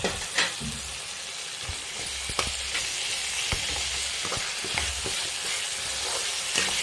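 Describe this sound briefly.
Raw minced meat (keema) sizzling in oil with fried onions in a non-stick kadai, a steady hiss, while a spatula stirs and breaks it up, knocking and scraping against the pan.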